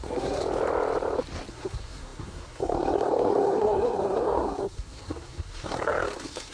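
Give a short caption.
A platypus mother and her suckling young in their nesting chamber, heard through a microphone inside the burrow: four rasping bursts of sound.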